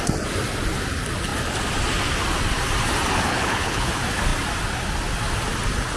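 Steady outdoor rush of wind buffeting the microphone, with small waves washing onto the sand.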